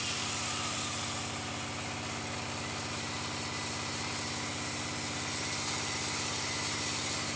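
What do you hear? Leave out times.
Band sawmill running steadily, its blade sawing through timber on the carriage.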